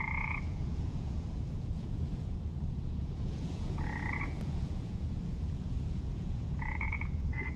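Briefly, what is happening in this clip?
A frog croaking at night.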